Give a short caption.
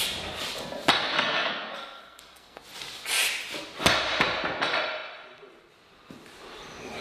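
Heavy barbell deadlift reps: strained breaths and grunts of effort, with knocks and clanks as a barbell loaded to 320 kg with bumper plates is pulled and set back down on the floor.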